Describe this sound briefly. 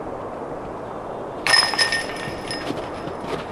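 Footsteps in snow and scattered light knocks as disc golf discs are putted and picked up.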